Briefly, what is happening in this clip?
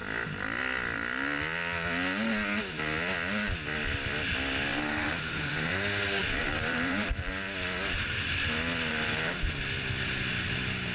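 KTM 250 dirt bike's engine revving up and falling back over and over as the throttle is opened and closed.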